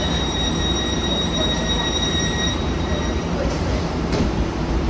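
Danhai Light Rail tram running, heard from inside the passenger car: a steady low rumble, with a steady high-pitched wheel squeal for the first three seconds or so, then a couple of faint knocks.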